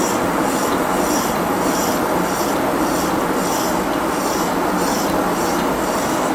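Endodontic motor's contra-angle running a 35/04 rotary file at 400 RPM in a clear resin training block: a steady hum with a scratchy rasping of the file cutting the canal walls, pulsing about twice a second.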